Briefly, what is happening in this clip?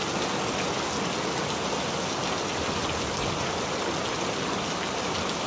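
Steady rain: an even hiss with faint scattered drop ticks, unchanging throughout.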